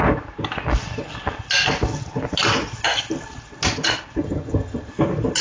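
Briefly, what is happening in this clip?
Metal ladle clinking and scraping against a clay pot while stirring simmering soup, a string of irregular knocks and clicks.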